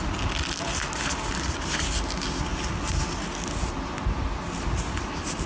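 Packaging being handled and torn open by hand: a run of crinkly rustles and rips, thickest in the first half, with a few more later on.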